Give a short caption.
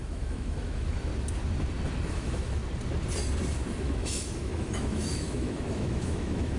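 Freight train passing close by at speed.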